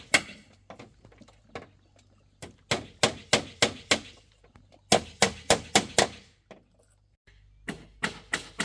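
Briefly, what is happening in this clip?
Hammering.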